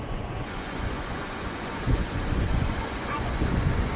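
Iveco coach bus running as it drives up and pulls in to the stop, against street traffic noise; its rumble grows a little louder as it comes close in the second half.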